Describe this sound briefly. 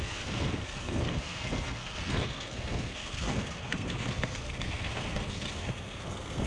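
Wind buffeting a GoPro's microphone on a bicycle riding along a trail: a loud, uneven low rumble that swells and dips.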